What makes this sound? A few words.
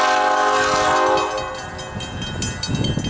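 locomotive horn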